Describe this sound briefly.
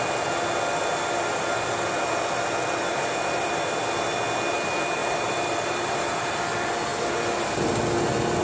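GE H80 turboprop engine of a de Havilland Otter floatplane running steadily as the plane taxis on the water, heard from inside the cabin.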